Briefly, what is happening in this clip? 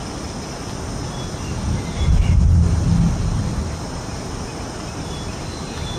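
Forest ambience of steady insect chirring with scattered faint chirps.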